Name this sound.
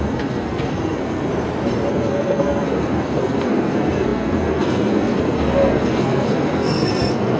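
elevated train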